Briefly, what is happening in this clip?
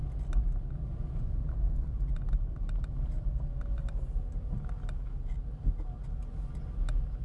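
Car running at low speed, heard from inside the cabin: a steady low rumble of engine and tyres, with frequent small rattles and clicks as it drives over patched, potholed asphalt.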